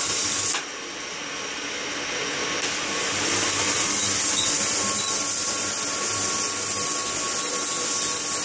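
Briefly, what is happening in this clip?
Ultrasonic tank running with its water circulating: a steady hissing noise.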